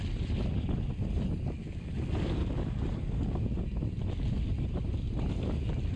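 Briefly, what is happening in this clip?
Wind buffeting the microphone of a mountain biker's action camera, over tyre noise and frequent small knocks and rattles from the bike riding a rough, muddy grass track.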